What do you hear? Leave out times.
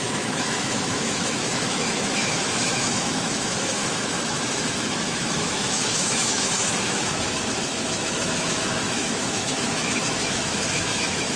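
An engine running steadily.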